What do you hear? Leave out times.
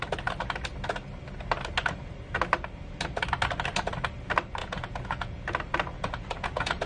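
Fast typing on a computer keyboard with round, typewriter-style keycaps: dense runs of key clicks broken by short pauses.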